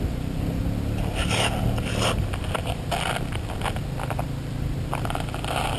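Ice-fishing reel being cranked in short scratchy bursts as a fish is played on a bent rod, with scattered small ticks and a steady low rumble underneath.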